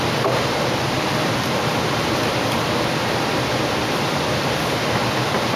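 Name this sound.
hiss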